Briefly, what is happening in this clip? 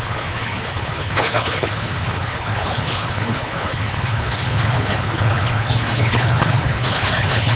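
Outdoor ambience: a steady, thin, high-pitched insect trill over a low rumble, with a few faint clicks.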